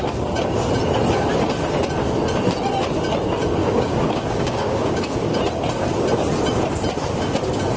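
Narrow-gauge wooden passenger carriages of the Puffing Billy steam railway rolling past, a steady rumble with wheels clacking over the rails.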